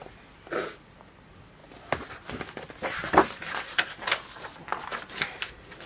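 Pages of a picture book being handled and turned: soft paper rustles and light taps, with a short rustle about half a second in and another near the end.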